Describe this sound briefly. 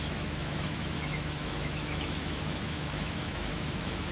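Steady outdoor ambience of insects.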